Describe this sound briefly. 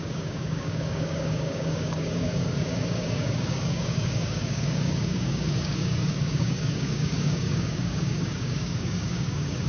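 Steady vehicle-traffic noise with a constant low hum.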